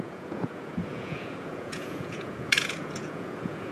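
Tablet retail box being handled and opened by hand: a few light taps, then a short, sharp scrape of packaging about three seconds in.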